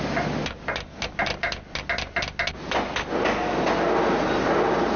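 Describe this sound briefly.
Hammer blows on steel during fitting of a steam locomotive's driving rods.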